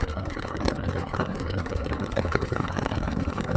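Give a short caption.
Mountain bike rolling over a gravel trail: tyres crunching on stones and the bike rattling over bumps, over a steady low wind rumble on a bike-mounted camera's microphone.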